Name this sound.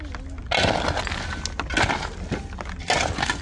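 knocking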